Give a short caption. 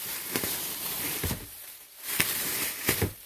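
Inflated plastic air-pillow packing crinkling and rustling as hands shift it around inside a cardboard shipping box.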